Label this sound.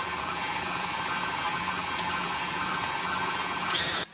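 stand mixer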